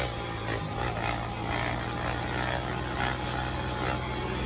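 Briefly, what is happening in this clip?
Sport quad (ATV) engine running hard as it is ridden on its rear wheels in a wheelie, heard over wind and road noise. The engine note holds steady.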